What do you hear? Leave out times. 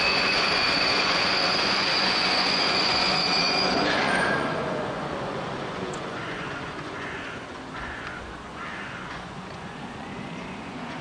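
ÖBB Class 1044 electric locomotive and freight wagons passing.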